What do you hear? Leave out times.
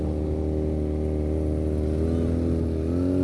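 Kawasaki Ninja sport bike with an aftermarket Yakuza exhaust, revving high through the gears on the move. The pitch climbs and holds high, dipping briefly at several upshifts before climbing again.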